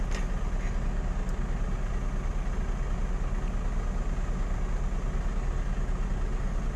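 Van's engine idling, heard from inside the cabin as a steady low hum with a fast, even pulse.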